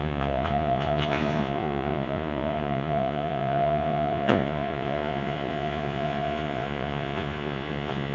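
Liver frying in a steel karahi over a gas burner: a loud, steady sizzle and burner roar. A thin, steady whistling tone runs from about half a second in to near the end, and a single sharp clack comes about four and a half seconds in.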